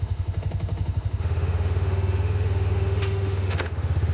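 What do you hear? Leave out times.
Side-by-side UTV engine running steadily as it drives over rough woodland ground.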